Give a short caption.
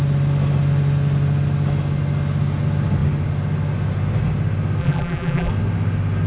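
Tosa Kuroshio Railway 9640-series diesel railcar running on the line, its diesel engine a steady drone over the rail noise.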